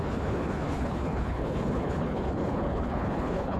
華江橋, Banqiao Dist., New Taipei City - Under the bridge
Under the bridge, Birds singing, Traffic Sound, Firecrackers
Zoom H4n+Rode NT4